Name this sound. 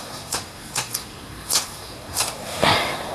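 fingernails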